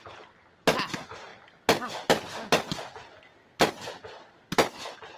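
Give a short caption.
A consumer aerial firework cake firing one long run of shots.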